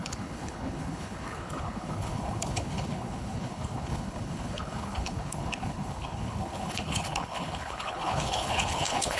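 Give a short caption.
LGB garden-railway train running along its track, a low rumble of wheels and motor with scattered sharp clicks.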